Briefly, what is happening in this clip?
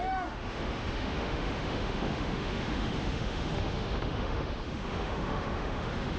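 Loud, steady wind rushing over the camera microphone under an open parachute canopy.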